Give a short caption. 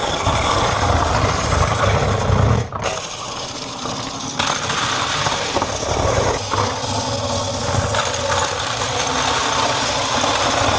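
Small battery motor and gear train of a Meccano model lawn mower running, a steady buzzing rattle.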